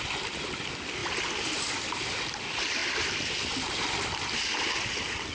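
Shoreline ambience dominated by wind rumbling on the microphone, with brief splashes of shallow water as toddlers wade, about three and nearly five seconds in.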